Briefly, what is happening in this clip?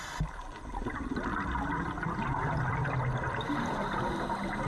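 A scuba diver breathing through a regulator underwater.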